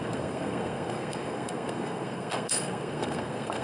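Small plastic clicks and scrapes as a netbook's battery latches are slid and the battery pack is pulled out of its bay, with two sharper clicks about two and a half seconds in.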